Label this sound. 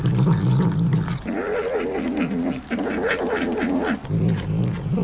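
cat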